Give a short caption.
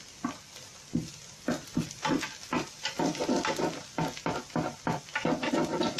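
Spatula stirring and scraping fried rice in a frying pan, many quick clacks and scrapes against the pan over a light sizzle, with the egg just added.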